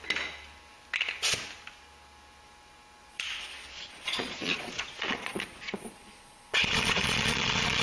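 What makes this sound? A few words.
impact wrench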